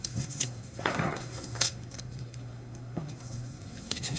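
Hands handling a 16mm film spool over the open film chamber of a Bolex H-16 Reflex camera: a few small sharp clicks, with a brief rustle about a second in.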